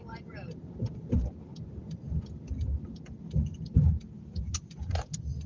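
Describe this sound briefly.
Car driving, heard from inside the cabin: a low steady rumble of engine and road.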